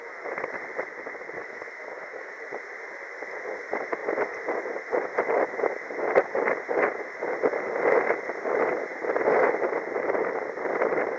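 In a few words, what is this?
wind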